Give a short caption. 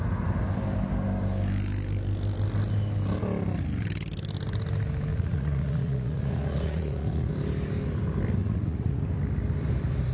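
A steady stream of motorcycles and cars, with a quad bike among them, driving past at road speed. The engine notes rise and fall in pitch as each vehicle goes by.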